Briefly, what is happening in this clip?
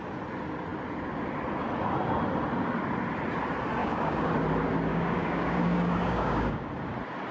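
Steady road traffic noise.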